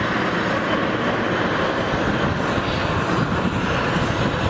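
Steady jet aircraft noise across an airport apron: a continuous rumble and hiss with no distinct events.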